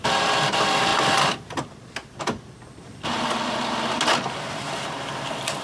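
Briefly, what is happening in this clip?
Epson WorkForce ET-4750 EcoTank inkjet printer printing its vertical alignment test page.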